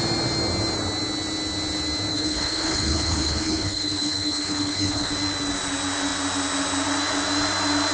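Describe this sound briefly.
Multirotor tricopter's three electric motors driving Graupner 9x5 tri-blade propellers in flight, a steady whine whose pitch drifts slightly up and down with throttle, over a low rushing noise.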